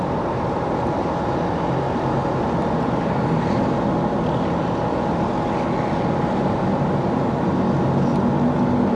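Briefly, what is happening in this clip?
Steady, unbroken engine running noise with a constant hum from a car carrier being loaded with new cars up its stern ramp.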